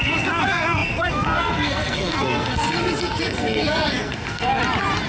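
Overlapping voices of children and spectators calling and shouting across a grass field during a youth soccer game, none of it clear speech. A high-pitched child's call is held for about a second near the start.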